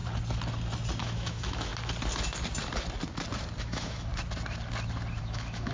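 A horse loping around a dirt arena: a steady, irregular run of hoofbeats on the dirt, over a low steady rumble that swells near the end.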